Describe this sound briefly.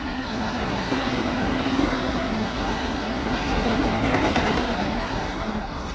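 A JR West 281 series Haruka limited express electric train passing through the station at speed without stopping.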